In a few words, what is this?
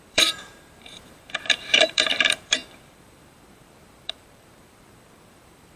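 air rifle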